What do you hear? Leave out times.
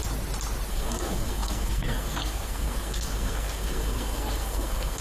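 Computer mouse clicking: about ten light, sharp clicks at uneven intervals.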